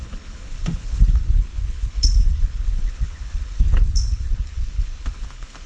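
Low, irregular rumbling buffeting on the microphone, with a few sharp knocks. Above it, a bird repeats a short, high, falling call about every two seconds.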